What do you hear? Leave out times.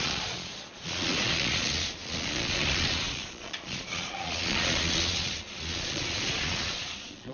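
Paint roller on an extension pole rolling paint across a drywall ceiling.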